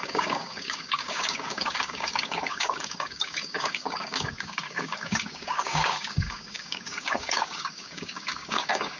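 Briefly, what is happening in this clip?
Two pigs eating from a wooden trough, a dense run of sharp clicks and wet smacks.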